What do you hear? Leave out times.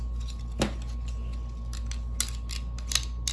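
Plastic Snap Circuits parts clicking and rattling as they are handled and fitted onto the plastic base grid: scattered light clicks.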